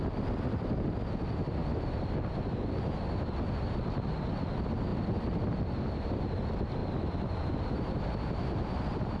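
Steady road and wind noise from a car driving at highway speed, a continuous rushing with a faint high whine running through it.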